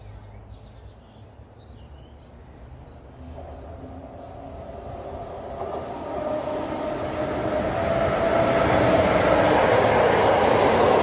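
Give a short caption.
A freight train approaches and passes close by at speed.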